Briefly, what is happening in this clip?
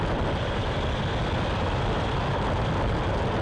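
Race car engine running under way, heard from an onboard camera in the cabin: very loud and continuous, mixed with road and wind noise, its pitch drifting up and down a little as the car speeds up and slows.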